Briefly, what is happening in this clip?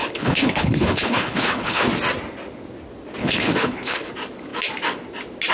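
A dog scuffling, snuffling and mouthing at a lighter held to its face, with short whimpers: the dog is afraid of lighters. The clicks and rustling come in spells with short pauses.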